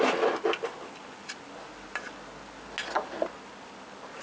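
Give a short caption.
Clicks and clatter from handling a metal elevator pushbutton panel.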